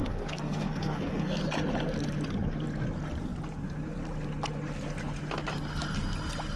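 Boat engine running steadily at low revs, with a sharp knock at the start and a few lighter knocks.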